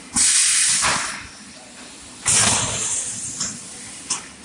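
Automatic high-frequency PVC bag welding machine cycling: three sharp hisses of compressed air from its pneumatic press, about two seconds apart, each fading over about a second. A thin high whine sounds briefly with the second hiss.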